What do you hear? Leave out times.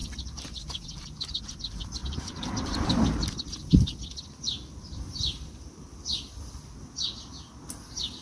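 Small birds chirping in the background, a continual run of short descending chirps.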